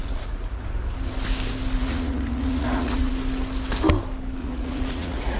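Wind rumbling on the camera microphone outdoors, a steady low noise, with a steady low hum through the middle and a single sharp click about four seconds in.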